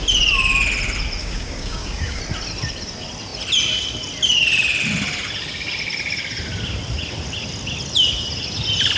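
Bush ambience: a bird calls a sharp note followed by a long falling trill, repeated about every four seconds, over a steady high-pitched insect buzz.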